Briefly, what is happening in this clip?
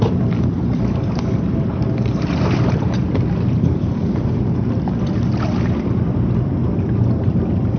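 Wind buffeting the microphone: a steady low rumble, with a few brief higher swishes.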